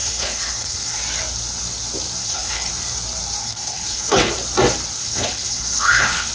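Strips of onion-stick dough frying in oil over a low flame: a faint, steady sizzle, with two sharp clicks about four and a half seconds in and a fainter one soon after.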